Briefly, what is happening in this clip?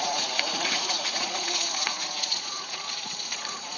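Electric motor of a child's Oset trials bike whining.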